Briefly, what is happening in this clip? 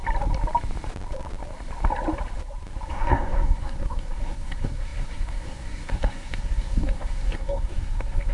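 Muffled underwater ambience recorded with the camera submerged: a steady low rumble of moving water with irregular gurgles and a few faint clicks.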